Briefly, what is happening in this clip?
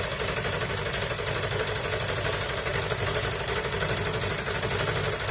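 Homemade generator, a small air-cooled petrol engine driving an induction motor used as the alternator, running steadily under about a 1.1 kW load with a steady high whine over the engine note.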